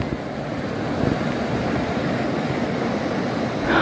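Shallow mountain stream rushing over rocks: a steady rush of water.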